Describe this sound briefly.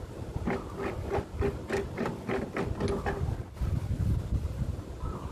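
Metal wood-lathe chuck being opened and closed with its T-handle chuck key, the lathe stopped.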